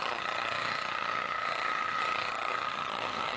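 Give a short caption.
Handheld percussive massage gun running against a person's back: a steady motor whine over rapid hammering pulses, the whine fading in and out at times.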